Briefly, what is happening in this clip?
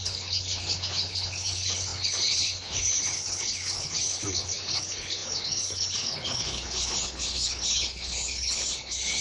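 Swiftlets twittering inside a swiftlet house: many rapid high chirps overlapping without pause. A low steady hum runs underneath.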